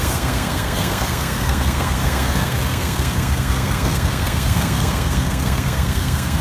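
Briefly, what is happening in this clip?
Steady wind noise on the microphone over small waves lapping against a rocky shoreline.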